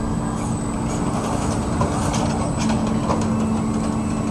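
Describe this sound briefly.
Steady low mechanical hum of a tower ride's drive machinery while its gondola travels up and down the mast, with a thin high whine and scattered light clicks.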